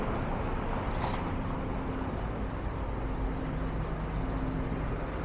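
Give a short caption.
Street traffic with a heavy vehicle's engine running steadily.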